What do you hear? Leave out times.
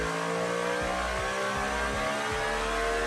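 Yamaha MT-07 motorcycle's parallel-twin engine run on a roller dynamometer.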